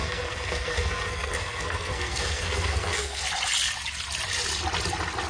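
Tap water running in a steady stream into a metal pot of red lentils, splashing and filling the pot as the lentils are washed by hand, over a steady low rumble.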